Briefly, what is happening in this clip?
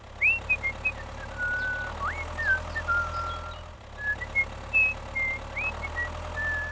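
A steady low tractor-engine drone runs throughout.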